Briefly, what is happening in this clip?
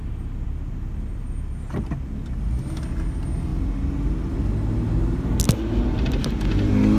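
Car engine and road noise heard from inside the cabin: a steady low rumble for most of the time.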